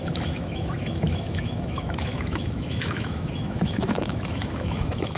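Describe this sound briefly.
Small boat on water: water slopping against the hull, with irregular knocks and clatter from gear being handled aboard.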